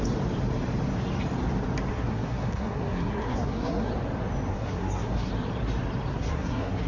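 Steady low background rumble, with a few faint short high chirps and ticks now and then.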